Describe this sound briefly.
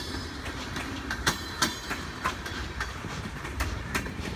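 Train of empty flatcars rolling past on jointed rail: the wheels clack over the rail joints in quick groups of clicks, over a steady low rumble.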